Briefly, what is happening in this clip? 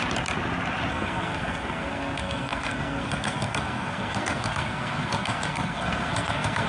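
O scale model freight cars rolling past on two-rail track: a steady low rumble of metal wheels on the rails with many irregular sharp clicks as the wheels cross the track.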